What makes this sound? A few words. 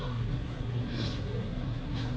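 hum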